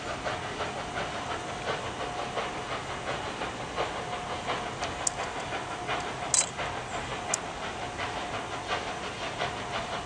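Standing 0-6-0 steam switcher, Central Railroad of New Jersey No. 113, heard off to the side: a steady low rumble and hiss with a steady hum and faint irregular puffs. Three sharp clicks come near the middle.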